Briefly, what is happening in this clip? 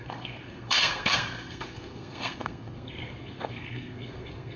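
Metal carport truss tubing clanking.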